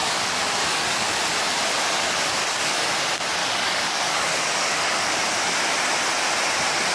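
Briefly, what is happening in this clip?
Tortum Waterfall and the white-water cascades below it, rushing over rocks: a loud, steady rush of falling and tumbling water.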